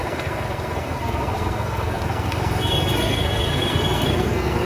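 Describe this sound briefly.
Street traffic heard from a motorcycle that has slowed almost to a stop: a steady low engine rumble.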